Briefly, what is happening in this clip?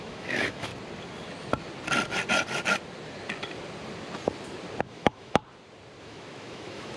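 A carved wooden handle being knocked down into a green-wood mallet head.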